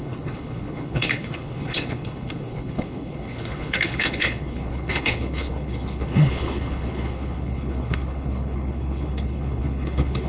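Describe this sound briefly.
Ratchet wrench clicking in scattered single ticks and short runs as it turns a fuel injector puller tool on a BMW S63 V8, with brief metallic scrapes and a steady low hum underneath.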